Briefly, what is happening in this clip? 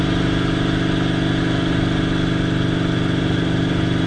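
Helicopter engine and rotor running steadily in flight, heard from inside the cockpit as an even drone.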